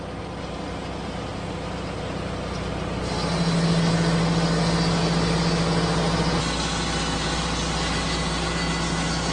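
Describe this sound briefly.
Petrol engine of a Lucas portable swing-blade sawmill running steadily as the circular blade cuts a board from a log.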